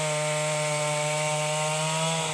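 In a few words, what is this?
chainsaw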